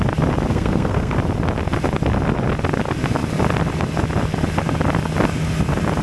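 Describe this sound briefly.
Outboard motor on a small boat running steadily while under way, with wind noise on the microphone.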